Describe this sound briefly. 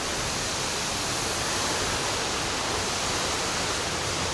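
Waterfall and its rocky mountain stream rushing steadily: a constant, even wash of falling and tumbling water with no breaks.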